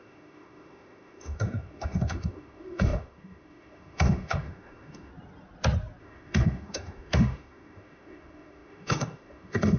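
Typing on a computer keyboard: separate keystroke clicks, some single and some in quick little runs, at an uneven pace, starting about a second in.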